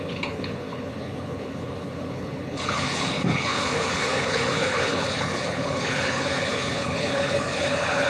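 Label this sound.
spatula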